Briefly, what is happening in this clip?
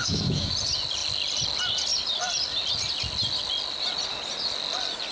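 Savi's warbler reeling.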